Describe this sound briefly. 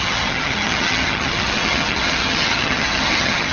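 Steam-hauled heritage passenger train rolling slowly past on steel rails: a steady low rumble of carriage wheels.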